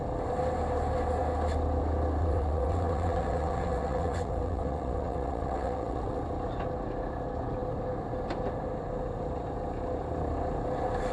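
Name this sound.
belt sander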